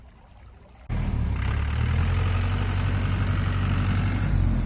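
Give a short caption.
A soft, even hiss.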